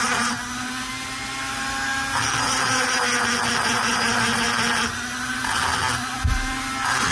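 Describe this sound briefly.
High-speed handheld rotary grinder running with a steady whine while its bit cuts into the intake port of an Echo CS-670 chainsaw's aluminium cylinder.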